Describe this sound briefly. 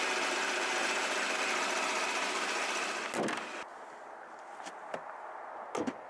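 Hyundai Genesis 3.8-litre direct-injected V6 idling with the hood open, a steady, very quiet hum with a faint high whine.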